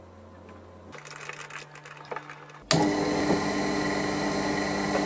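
Light clicking and tapping, then a small benchtop milling machine's motor running steadily with a fixed whine. The motor sound comes in abruptly a little past halfway and is the loudest thing here.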